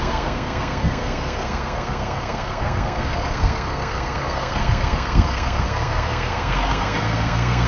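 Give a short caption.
Emergency vehicle sirens.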